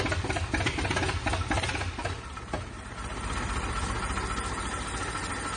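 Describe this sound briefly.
1914 Holt 45 hp combine harvester engine running on its first run, its firing beats uneven and swelling in loudness.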